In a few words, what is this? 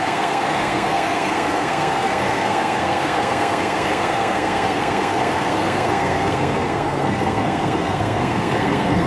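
train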